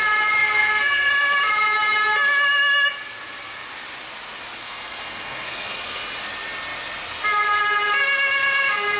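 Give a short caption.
Several German police two-tone sirens (Martinshorn) sounding at once, each switching between a high and a low note, out of step with one another.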